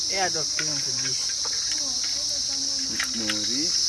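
A steady, high-pitched chorus of insects shrilling without a break, with a few low voices talking quietly over it.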